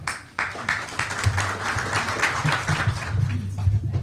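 Applause: four sharp hand claps close to the microphone, about three a second, then a round of clapping from the audience that thins out near the end.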